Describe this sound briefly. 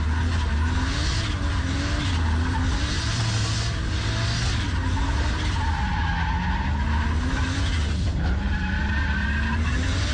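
Inside the cabin of a Nissan Silvia S14 drift car with a 1JZ straight-six, the engine revs rise and fall continually through the slides. The tyres squeal and scrub in repeated spells as the car drifts.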